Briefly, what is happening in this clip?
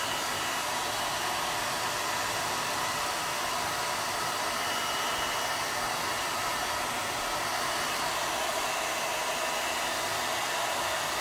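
Handheld electric hair dryer running steadily, a constant rush of blown air.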